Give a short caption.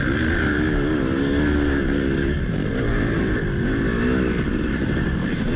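An off-road race engine running hard through cross-country terrain, its pitch rising and falling constantly with the throttle.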